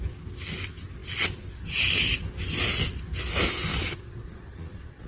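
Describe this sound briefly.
Pink kitchen sponges with scouring-pad layers being torn by hand.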